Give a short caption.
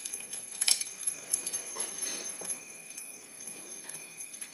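Brass angel chimes turned by the warmth of their candles: the strikers on the spinning rotor tap the small bells over and over, a light tinkling with a high ringing that carries on between strikes.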